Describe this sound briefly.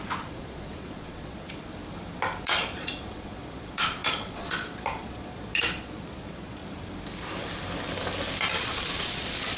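Egg-dipped kefta patties dropped into hot oil in a frying pan and sizzling.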